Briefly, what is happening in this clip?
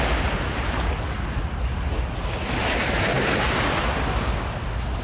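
Sea surf breaking on the shore, swelling in three surges of wash, over a steady low rumble of wind on the microphone.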